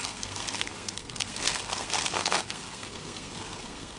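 Foil candy wrapper being twisted open by hands in disposable plastic gloves: dense crinkling and crackling, strongest for the first two and a half seconds or so, then dying down.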